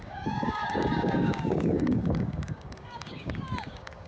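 A person's high voice calling out in a long wordless shout that rises and falls, then a shorter call near the end.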